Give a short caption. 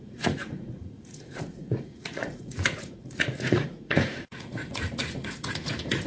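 A fork mashing bananas in a plastic mixing bowl.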